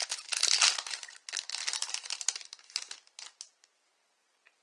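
Foil trading-card pack wrapper crinkling and crumpling in the hands, a dense run of crackles that stops about three and a half seconds in.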